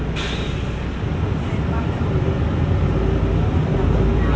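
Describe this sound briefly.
Cabin sound of a Mercedes-Benz city bus pulling away from a stop.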